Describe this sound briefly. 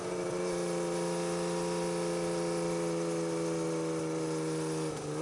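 Honda CBX1000's air-cooled inline six-cylinder engine through a loud aftermarket Marving exhaust, ridden under load.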